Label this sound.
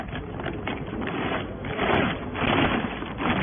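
plastic bag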